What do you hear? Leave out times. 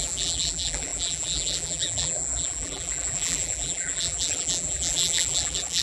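Insects trilling steadily at a high pitch.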